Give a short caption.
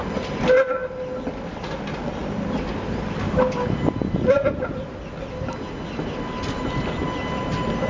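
Tatra T3 trams running over the junction track, a rolling rumble and clatter over the rail crossings.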